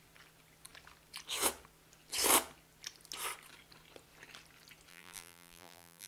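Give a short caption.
Close-up eating sounds of kongguksu, cold bean-soup noodles.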